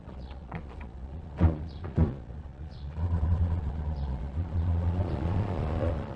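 Two sharp knocks as soldiers board a military truck, then the truck's engine runs with a steady low rumble from about two and a half seconds in.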